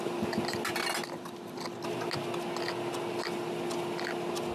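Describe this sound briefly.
Light clicks and taps as piped butter cookies are set down one by one in a plastic Tupperware container.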